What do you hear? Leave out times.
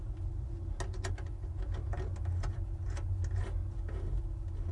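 Small metal clicks and scrapes of a washer and locking nut being fitted by hand onto a rudder-trunk bolt, over a steady low rumble.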